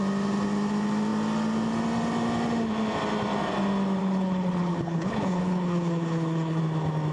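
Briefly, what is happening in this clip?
Sport motorcycle engine heard from on board at track speed.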